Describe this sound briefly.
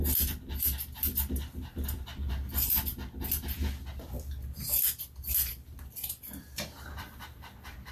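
Grooming scissors snipping through matted fur on a dog's head.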